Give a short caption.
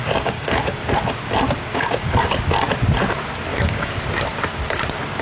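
Phillips screwdriver turning a screw into a strobe beacon's base to cinch the plastic dome down.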